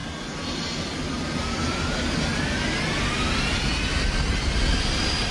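Jet airliner engines spooling up for the takeoff roll: a steady roar that grows louder, with several whines rising in pitch.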